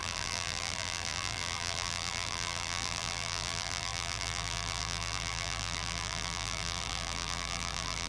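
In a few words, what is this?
tractor engine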